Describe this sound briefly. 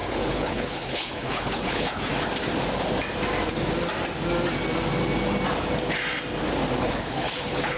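Automatic bag-filling, palletizing and bag-sewing line running: a continuous dense clatter of machinery with a faint steady hum, dipping briefly a few times.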